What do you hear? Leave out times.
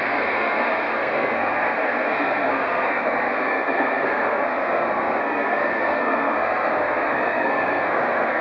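Locomotive-hauled passenger train running past, its coaches' wheels on the rails making a steady rushing noise that neither rises nor falls.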